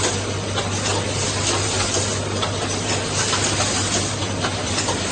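Rotary premade-pouch packing machine running: a steady low hum with continual irregular mechanical clicking and clatter.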